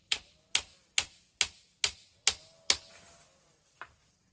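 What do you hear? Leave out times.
Hammer driving nails into wooden sticks.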